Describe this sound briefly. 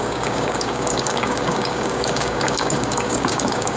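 Starch-coated fish pieces deep-frying in a pot of oil: a steady crackling sizzle of many small pops.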